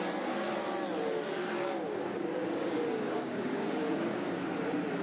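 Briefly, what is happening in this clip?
A field of winged sprint cars racing on a dirt oval: several methanol-burning 360-cubic-inch V8s running hard together, their pitch rising and falling as the cars throttle through the turns and pass by.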